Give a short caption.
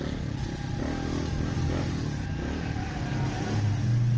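Single-cylinder four-stroke pit bike engine being ridden hard on a dirt trail, its revs rising and falling continuously.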